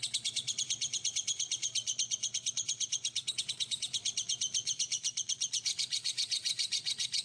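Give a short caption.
Lovebird giving its long, rapid chattering trill (ngekek), high-pitched and pulsing very fast.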